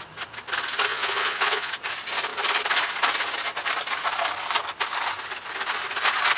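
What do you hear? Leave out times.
Pencil rubbed back and forth over paper laid on the underside of a milling-machine vise, making a rubbing of the vise's base.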